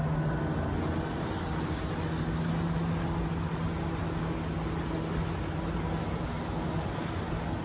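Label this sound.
boat engine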